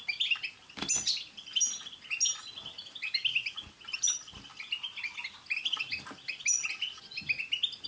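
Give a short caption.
Several European goldfinches chattering together: a dense, unbroken stream of quick twittering notes, with high tinkling calls scattered through it.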